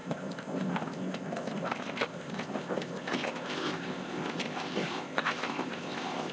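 Water lapping against moored motorboats and a wooden dock: a steady rush with many small irregular slaps and knocks.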